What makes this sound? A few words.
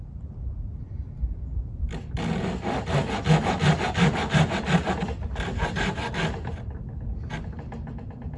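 knife on wood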